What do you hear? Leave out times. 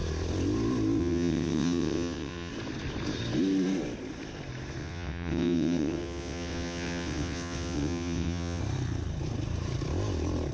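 Motocross bike engine heard close from the bike itself, revving up hard and easing off again and again as it is ridden round a dirt track.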